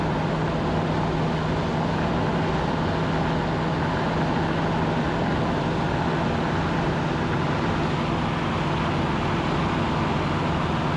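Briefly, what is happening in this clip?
1976 Chevrolet Nova's engine and exhaust running steadily at cruising speed, heard from inside the cabin along with road and tyre noise; the engine note holds one pitch throughout.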